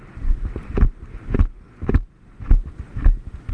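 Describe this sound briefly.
Horse cantering on grass.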